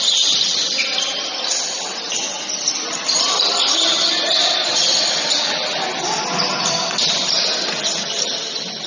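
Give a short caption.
Basketball shoes squeaking on a gym floor during play, in short high squeals, with a few sharp knocks and faint shouting among the players.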